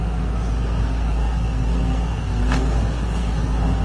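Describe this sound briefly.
Crawler excavator's diesel engine running steadily at a distance while it digs, a low, even rumble.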